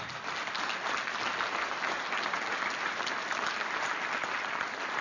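A large audience applauding, a dense, steady clapping.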